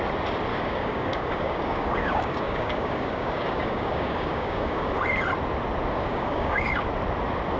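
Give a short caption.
Steady rushing of fast-flowing river water, with wind on the microphone. A few short high chirps sound at intervals over it.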